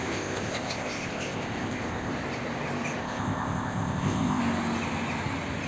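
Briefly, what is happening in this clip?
Outdoor ambience: a steady hiss with the low hum of vehicle engines swelling and fading as they pass, and short high bird chirps.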